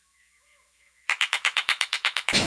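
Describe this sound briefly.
A stretch of dead silence.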